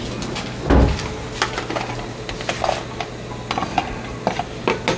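Metal spoon scraping and tapping against a ceramic plate as grated cocoa is pushed off it into a pot of water. A dull thump about a second in, scattered light clicks, then quick, evenly spaced taps of the spoon start near the end.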